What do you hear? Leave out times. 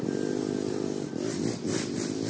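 Two small single-cylinder Predator 212 hemi engines on a mini trike and a mini bike racing around a dirt track.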